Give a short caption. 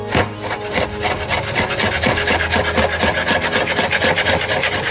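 Kitchen knife chopping a peeled banana into slices on a plastic cutting board.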